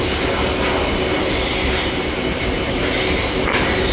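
Metro train rolling slowly into a station, heard from inside the passenger car: a steady rumble with a faint high squeal from the wheels in the second half, and one sharp clunk about three and a half seconds in.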